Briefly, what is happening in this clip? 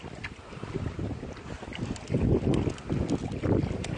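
Wind buffeting the microphone in an uneven low rumble.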